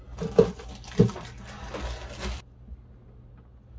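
Plastic packaging bag crinkling for about two seconds, with two sharp knocks near the start as hard pieces are set down on the bench. The sound stops a little past halfway.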